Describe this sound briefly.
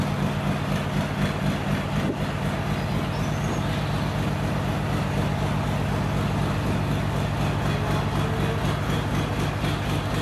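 Narrowboat's diesel engine running steadily at cruising speed, a low even beat.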